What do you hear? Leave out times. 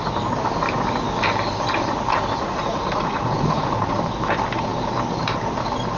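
Scattered light clicks and rustles as chili leaves are pressed down among mussel shells in a cooking pot, over a steady faint hum.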